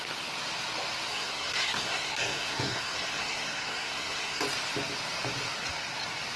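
Aloo rice balls deep-frying in hot oil, a steady sizzle, as they turn crisp and begin to brown. A few short knocks and scrapes come from a slotted spoon stirring them against the steel pan.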